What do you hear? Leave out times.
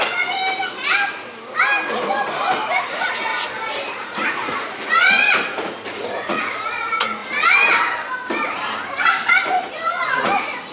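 Children playing.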